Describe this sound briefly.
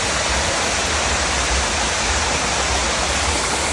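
Mountain stream running over rocks in small cascades.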